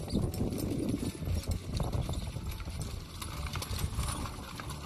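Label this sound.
seed drill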